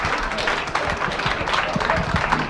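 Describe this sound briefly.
Live audience applauding, with some laughter.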